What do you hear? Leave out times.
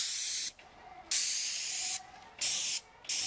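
Paint spray gun hissing as the trigger is pulled and released.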